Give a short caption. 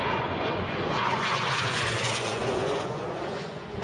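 Red Arrows BAE Hawk jets flying past.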